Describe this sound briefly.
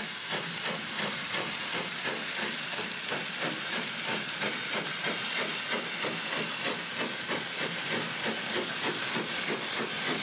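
Steam locomotive working.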